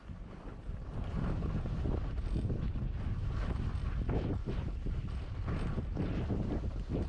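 Skis scraping and chattering over chopped-up, lumpy snow while skiing, with wind buffeting the microphone. It gets louder about a second in and stays loud.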